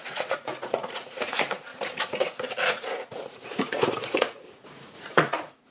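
Cardboard packaging being handled and moved across a wooden desk: an irregular run of rustling, scraping and light knocks, with a sharper knock about five seconds in.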